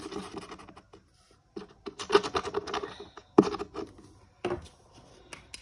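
Scratching on a scratch-off card, in short bursts with pauses, and a sharp tap or click about halfway through.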